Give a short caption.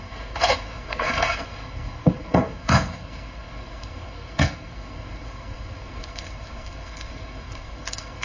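Raw eggs being cracked.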